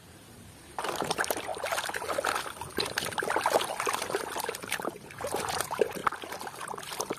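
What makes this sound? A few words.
water splashing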